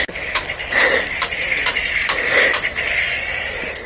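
Footsteps on pavement: a run of light, irregular taps and clicks, a few a second.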